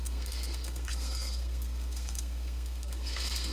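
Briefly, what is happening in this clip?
Computer keyboard typing in short flurries of keystrokes, faint.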